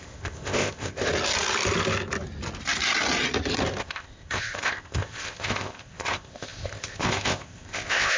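Rummaging through dumpster finds: a plastic bag crinkling in a few loud spells, with small objects clicking and clattering against clear plastic storage tubs in between.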